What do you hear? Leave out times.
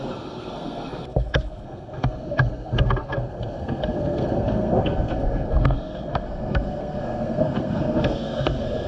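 Underwater sound picked up through a dive camera's housing: a steady low water rumble, with loud low bursts now and then and scattered sharp clicks.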